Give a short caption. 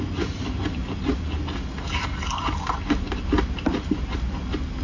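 Close-miked biting and chewing of soft, foamy freezer frost: a steady crackly, scraping crunch with small sharp clicks and several louder bursts of crunching.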